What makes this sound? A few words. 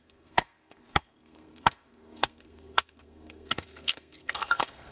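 campfire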